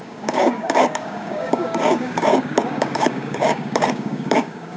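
Small hand file rasping across a metal key blank in short, even strokes, about two a second: a replacement car key being cut by hand.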